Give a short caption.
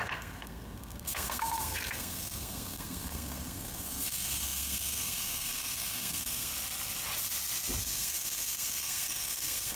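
Marinated meat sizzling as it fries in a frying pan over a wood-fired rocket stove, with a few short knocks and clatters.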